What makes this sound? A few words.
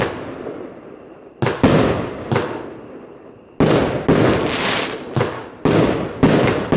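firework cake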